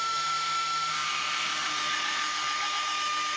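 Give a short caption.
IMER Masonry 750 electric brick saw running with a steady high whine, its blade cutting through hollow clay bricks.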